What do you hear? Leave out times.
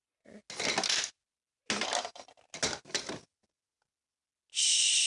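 Toy dolls and plastic dollhouse pieces being handled, with a few short rustles and knocks.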